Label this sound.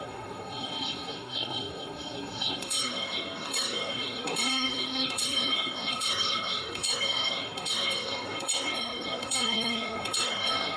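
level crossing bell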